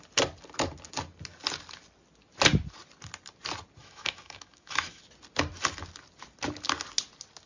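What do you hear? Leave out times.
Thick slime being stretched, folded and squeezed by hand, giving a dense run of small irregular clicks and pops that come in louder bunches as it is pulled apart.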